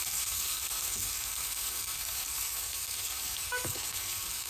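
Chopped onions sizzling in ghee in a cast-iron skillet, a steady high hiss as they cook down toward translucent. A light knock comes about a second in and another just before four seconds.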